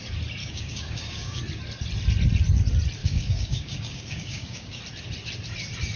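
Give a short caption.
Small birds chirping and twittering in a steady outdoor chorus.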